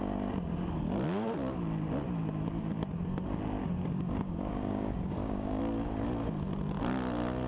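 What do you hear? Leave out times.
Motocross bike engine heard from the rider's helmet, revving up and down again and again as the rider works the throttle and gears around the track.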